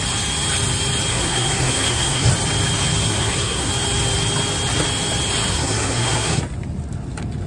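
Cordless drill running steadily, spinning a rotary brush on flexible rods inside a clogged dryer vent duct, with a faint high motor whine; it stops near the end. The lint is packed so thick that it twists the brush.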